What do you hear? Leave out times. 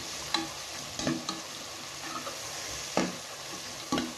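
Sliced onions sizzling in hot groundnut oil and ghee in a pressure cooker, stirred with a ladle that clicks and scrapes against the pot many times at irregular intervals.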